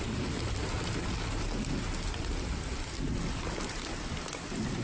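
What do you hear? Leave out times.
Rain falling steadily, with many separate drops ticking close by and a low rumble underneath.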